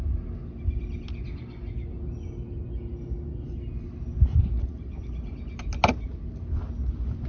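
Light clicks of handling inside a pool heat pump's electrical box, then a sharp click about six seconds in as the blown blade fuse is pulled from its holder; a faint steady hum underneath.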